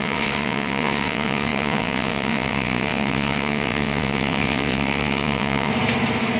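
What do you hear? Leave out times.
Engine idling steadily.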